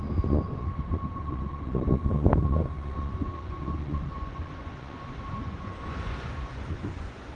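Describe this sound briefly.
Six-car NS ICMm (Koploper) electric multiple unit train running on the track.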